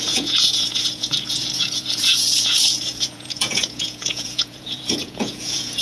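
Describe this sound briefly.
A cat chewing a dried chicken-breast (sasami) treat: irregular small crunches and clicks, with a few louder bites.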